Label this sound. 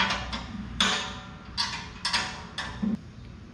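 hand tools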